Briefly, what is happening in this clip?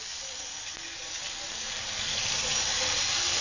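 Model train of two diesel locomotives and coal wagons running past close by.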